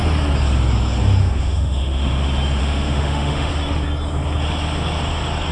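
Steady low rumble of a ZR minibus's engine and road noise, heard from inside the van as it drives along.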